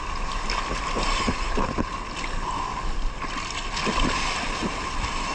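Water splashing and sloshing in short irregular bursts over a steady rushing noise.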